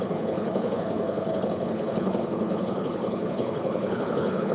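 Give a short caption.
AC motors spinning a long elastic cord between steel cylinders in a kinetic installation: a steady mechanical whir.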